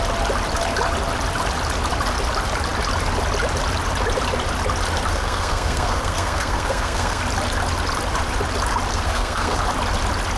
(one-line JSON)
{"title": "Strzeszynskie Lake, Poznan outskirts - brook + woodpecker", "date": "2012-12-16 11:40:00", "description": "a brook on one side, a woodpecker on the other. some forest ambience.", "latitude": "52.47", "longitude": "16.82", "altitude": "88", "timezone": "Europe/Warsaw"}